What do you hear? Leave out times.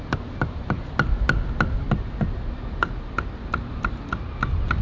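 A tent stake being hammered into the sand.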